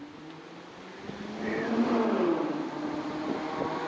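A car engine running, growing louder over the first two seconds, its pitch rising and then falling, loudest about two seconds in.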